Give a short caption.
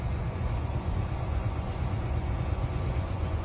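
Semi truck's diesel engine running steadily under way, with road noise, heard from inside the cab as a constant low drone.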